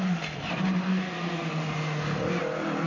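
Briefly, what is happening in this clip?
Historic rally car engines revving hard through a stage, the pitch climbing and dropping again and again as the drivers lift off, brake and change gear for the corners.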